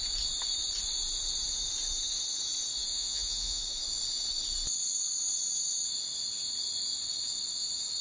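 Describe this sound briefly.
Dense summer chorus of cicadas buzzing steadily and high-pitched.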